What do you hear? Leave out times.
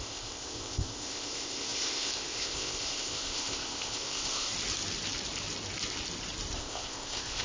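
Chopped green chillies and curry leaves sizzling and crackling in hot oil in a pan while a wooden spatula stirs them.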